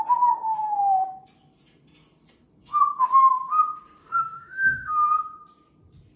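African grey parrot whistling: one long note that sags in pitch as it ends, then after a pause a run of short joined notes that climb step by step and drop back at the end.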